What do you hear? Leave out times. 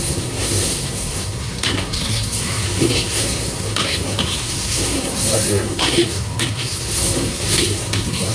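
Shredded cabbage and bell peppers sizzling in a hot wok while a metal wok spatula stirs and scrapes them, clinking against the pan in frequent short knocks.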